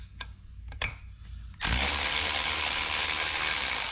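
Cordless power tool spinning out a T30 Torx bolt holding the oil cooler to the oil filter housing, running steadily for about two seconds after a few light clicks of the tool going onto the bolt.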